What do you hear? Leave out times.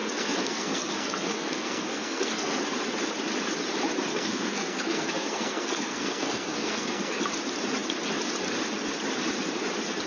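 Steady rushing water ambience, an even hiss without distinct splashes or pauses.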